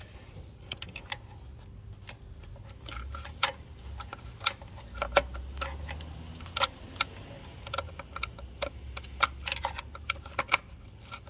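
Scattered sharp clicks and light metallic rattles of long-nose pliers working at plastic wiring-harness clips and connectors in an engine bay, over a faint low hum.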